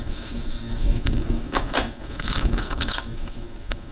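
A sticker peeled off its backing and a sticker sheet handled against paper: rustling with several sharp crackles spread over a few seconds.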